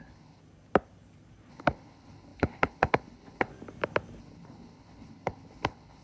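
Sharp, irregular clicks of a stylus tapping on a tablet while handwriting, about a dozen, some coming in quick runs.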